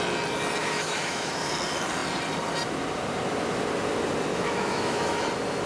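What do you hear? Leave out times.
Under-table (inverted) woodworking router running with a steady whine while its cutter shapes the edge of a curved wooden part pushed along by hand. The cutting noise swells and eases as the piece is fed.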